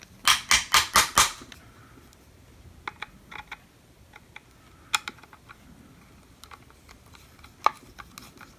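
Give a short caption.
Screwdriver backing small screws out of the plastic handle of a Hyper Tough battery soldering iron.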